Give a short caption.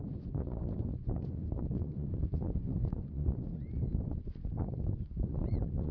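Heavy wind buffeting an action camera's microphone: a loud, uneven rumble that rises and falls with the gusts.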